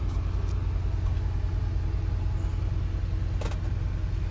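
Freightliner M2 112's diesel engine idling, a steady low drone heard inside the cab. A single short click comes about three and a half seconds in.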